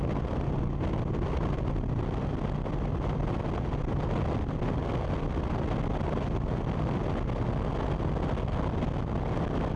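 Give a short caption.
Touring motorcycle engine running steadily at cruising speed on the open road, mixed with wind rushing over the microphone. The sound stays even throughout, with no changes in engine speed.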